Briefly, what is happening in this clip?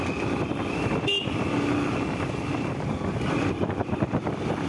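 Motorcycle engine running while riding at low speed, with wind rushing over the microphone.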